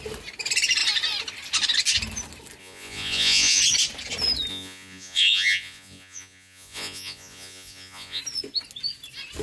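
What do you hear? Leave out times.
Budgerigars chirping and chattering in many short, high calls, mixed with quick wing flutters and clicks.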